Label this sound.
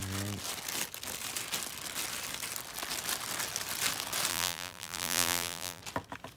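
plastic bag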